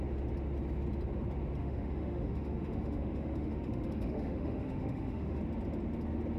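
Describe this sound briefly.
Steady low rumble of a car's engine and tyres while driving.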